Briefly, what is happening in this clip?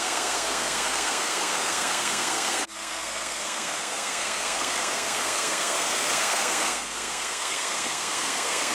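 Ocean surf breaking and washing over a rocky shore: a loud, continuous rush of waves that swells and eases.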